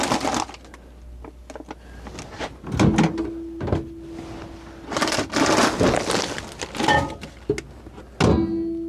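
Rustling and a few knocks as broccoli is got ready for the microwave, then one sharp loud click about eight seconds in, like a microwave door latching shut.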